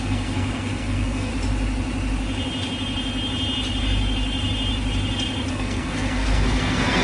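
Steady low mechanical hum, like an engine or machine running, with a few faint clicks of metal parts being handled.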